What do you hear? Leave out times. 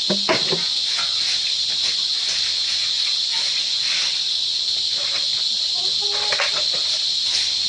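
A steady, high-pitched insect drone runs throughout. Over it come light scratching strokes of a soft broom sweeping dry leaves on bare dirt.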